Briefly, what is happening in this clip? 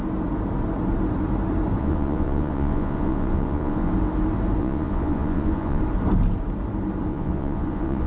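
Car cruising steadily on an expressway: a continuous low drone of tyre and engine noise, with a few faint clicks.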